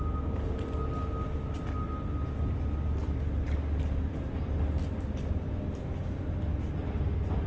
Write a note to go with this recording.
place revisited on a summer Sunday morning, cement factory at work, a boat is passing-by, river sounds, (SD702, Audio technica BP4025)